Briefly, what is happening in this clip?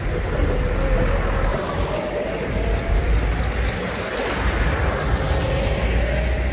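Tractor diesel engines running as several tractors drive past one after another.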